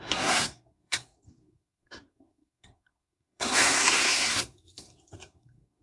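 Cardboard flaps of a large shipping box being lifted and folded open, cardboard rubbing and scraping against cardboard. A short scrape about half a second in and a sharp click, then a longer, louder scrape about three and a half seconds in, followed by light rustles.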